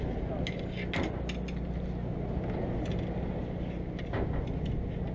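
Steady low hum of the fishing boat's machinery, with a few sharp clicks and rustles from hands and tackle as a small fish is taken off the hook.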